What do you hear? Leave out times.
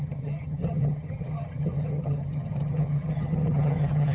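Subaru WRX engine running hard under acceleration as the car is driven on a dirt rally course.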